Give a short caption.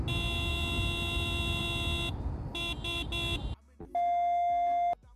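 Yamaha MT-15's single-cylinder engine running at cruising speed under loud wind and road rush.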